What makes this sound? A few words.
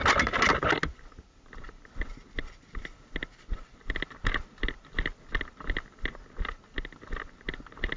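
footsteps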